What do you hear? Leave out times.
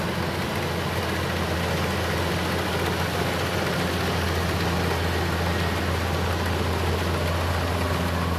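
Kubota DC-105X rice combine harvester running as it cuts and threshes rice: a steady engine drone under a broad mechanical whirr.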